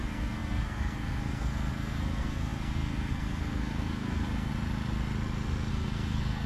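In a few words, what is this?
engine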